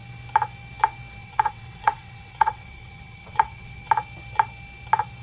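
2.5-inch laptop hard drive (Fujitsu MHK2048AT) clicking over and over, about two sharp clicks a second, over a steady low hum. This repeated clicking is the classic sound of a drive whose heads keep failing to read.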